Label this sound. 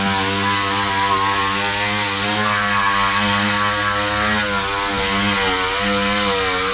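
motor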